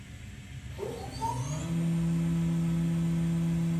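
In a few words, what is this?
CNC spindle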